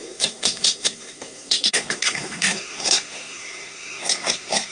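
Kitchen knife slicing raw potatoes on a wooden cutting board: irregular sharp taps of the blade hitting the board, a few at a time. A faint steady hum runs underneath.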